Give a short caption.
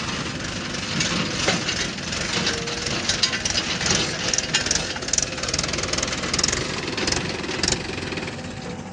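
A JCB 3DX backhoe loader's diesel engine runs under load while its bucket digs into and scrapes dry soil, with frequent knocks and clatters of earth and metal.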